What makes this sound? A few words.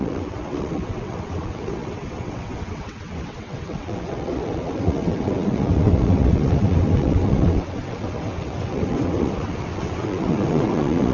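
combine harvester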